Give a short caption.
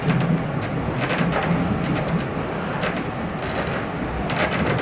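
Passenger coach rolling along the track, heard from inside: a steady rumble with irregular clacks and knocks as the wheels pass over rail joints.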